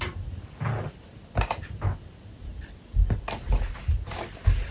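A few faint, scattered clicks and dull knocks, the sound of pastel pencils being handled and picked out, with a cluster of them in the second half.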